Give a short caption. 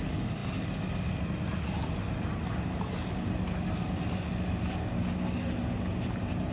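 An engine running steadily at constant speed, a loud low drone, with faint light knocks of gear being handled.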